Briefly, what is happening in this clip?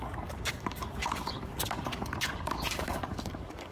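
Rubber handball smacked by bare hands and rebounding off a concrete wall and pavement during a fast one-wall handball rally: a quick, irregular string of about a dozen sharp smacks and bounces.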